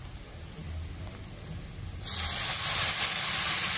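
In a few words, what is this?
frying pan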